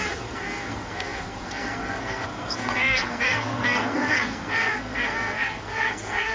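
Geese honking in a steady run of repeated calls, about two to three a second, growing louder about halfway through.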